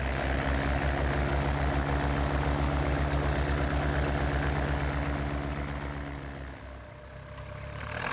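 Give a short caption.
Van's RV-6A light airplane's Lycoming four-cylinder engine and propeller running steadily.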